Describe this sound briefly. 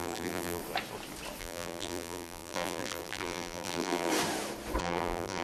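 Handling noises from equipment being adjusted: several short scrapes, rustles and knocks.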